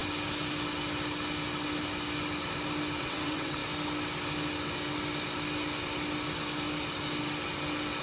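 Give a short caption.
Automatic light pole submerged welding machine running: a steady whirring hum with a constant low tone, and a few faint clicks.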